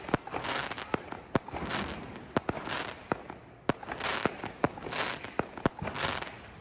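Aerial fireworks going off overhead: sharp bangs, about two a second, over swells of crackling that rise and fade about once a second.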